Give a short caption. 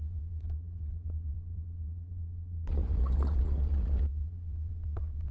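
Electric fishing reel winding in a hooked fish.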